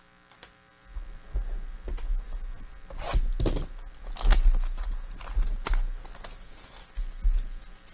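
A sealed Donruss basketball hobby box being unwrapped and opened: several short ripping sounds of its wrapper tearing, starting about three seconds in, over the low rumble of the box being handled.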